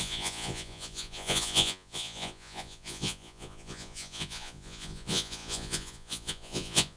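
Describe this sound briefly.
Irregular small clicks, taps and scrapes of a repaired spring and its small metal spool being handled and fitted back together by hand.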